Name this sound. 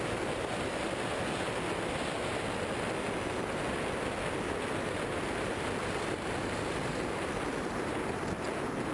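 motorcycle engine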